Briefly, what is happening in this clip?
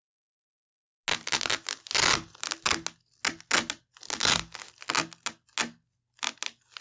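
Velcro hook-and-loop strap being ripped off a wide Velcro strap in short, crunchy tearing rips.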